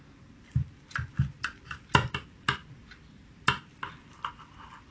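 A knife blade clicking and tapping against a ceramic baking dish while slicing through a baked omelette: a scattered run of light, irregular clicks.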